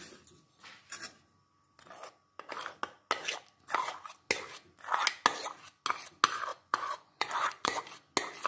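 Metal spoon scraping thick mayonnaise out of a ceramic bowl into a glass bowl: quick repeated scrapes of the spoon against the bowl, sparse at first, then about three a second.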